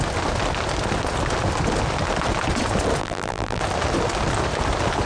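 Steady rain falling on the fabric of a Polish army poncho tent, heard from inside, a constant hiss scattered with many small sharp drop ticks.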